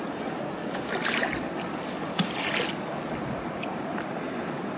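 Kayak on a river: a steady rush of moving water, with paddle splashes about a second in and again at about two and a half seconds, and one sharp knock just before the second splash.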